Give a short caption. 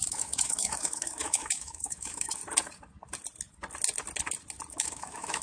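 Small plastic wheels of a child's ride-on push car crackling and rattling over rough asphalt.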